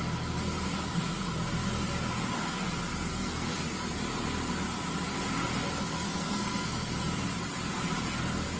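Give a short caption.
Advance SC750 walk-behind floor scrubber running while it cleans: its vacuum and brush motors make a steady noise with a faint, even whine.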